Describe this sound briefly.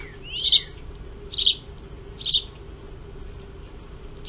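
Sparrows chirping.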